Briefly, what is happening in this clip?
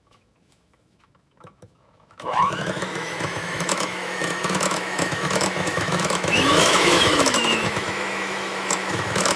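Electric hand mixer whipping egg whites into meringue in a glass bowl, its motor running with a whirring rattle of the beaters.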